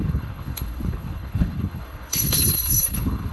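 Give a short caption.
Handling noise of metal parts and tools being moved.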